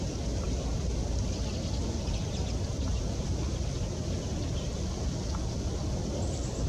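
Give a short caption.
A flock of common redpolls calling: scattered short, high chips and twitters, faint against a steady low rumble of background noise.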